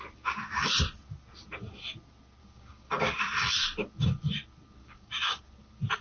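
Miniature kitchen knife cutting a small carrot on a tiny wooden cutting board: a few short crisp cuts and knocks of the blade against the board, about four in all, with light handling noises between them.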